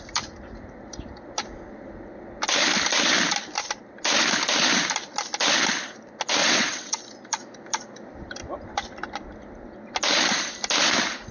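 Cobray Street Sweeper 12-gauge revolving-drum shotgun, suppressed with a Rex Silentium SEG12, firing mini shells. A quick string of about five shots comes about three seconds in, and two more follow near the end. Light mechanical clicks fall between the shots.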